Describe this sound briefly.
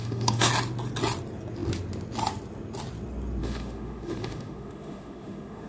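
Crispy deep-fried potato balls crunching as they are bitten and chewed, in two spells of sharp crackles.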